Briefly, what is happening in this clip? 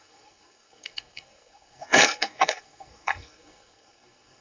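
Blue jay pecking at seeds on a hard feeder table: irregular sharp taps, some single and some in quick runs of two to four.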